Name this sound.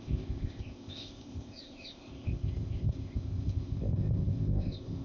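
wind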